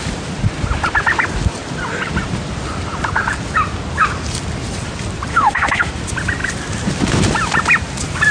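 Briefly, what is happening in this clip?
A flock of heritage turkeys calling: many short, high calls scattered throughout.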